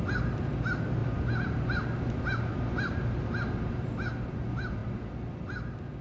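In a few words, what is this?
bird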